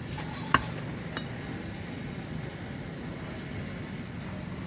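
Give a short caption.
A heavy cleaver chopping fish on a wooden block.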